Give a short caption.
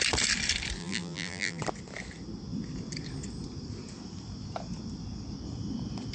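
Steady high chirring of crickets with scattered small clicks of a die-cast toy car being handled.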